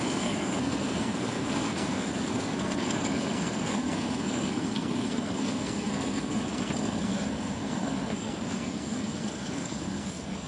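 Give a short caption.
Small narrow-gauge steam locomotive hauling a train of open coaches past.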